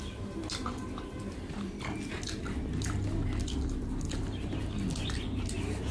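Eating rice and chicken curry by hand: wet squishing as fingers mash a curry potato into rice on the plate, scattered small clicks, and chewing and mouth sounds, with a sharp click about half a second in.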